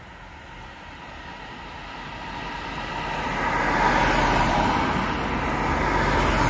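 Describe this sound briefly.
A car driving past.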